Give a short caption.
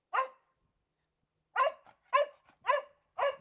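Black cocker spaniel barking.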